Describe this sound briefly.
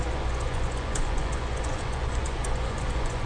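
Computer keyboard typing, faint and irregular scattered key clicks, over a low steady hum.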